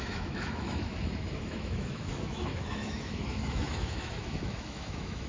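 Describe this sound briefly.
Freight train's covered hopper cars rolling past: a steady low rumble of steel wheels on the rails.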